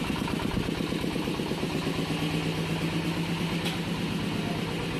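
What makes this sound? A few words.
engine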